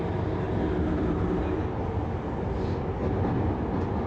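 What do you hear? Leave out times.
Tokyu 2000 series electric train running through a subway tunnel: its VVVF inverter and traction motors whine over the steady rumble of the wheels on the rails, with a few short clicks along the way.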